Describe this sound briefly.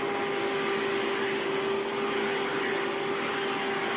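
Rainbow water-filtration vacuum cleaner running steadily, its hose nozzle drawn over a cat's fur.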